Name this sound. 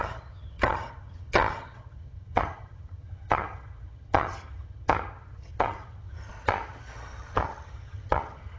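knife chopping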